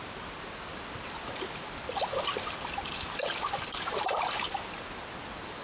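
Water splashing and sloshing as a black bear moves in a shallow creek pool: a run of small, irregular splashes from about two to five seconds in, loudest just after four seconds.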